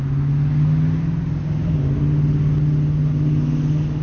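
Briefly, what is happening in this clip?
A motor vehicle's engine running steadily.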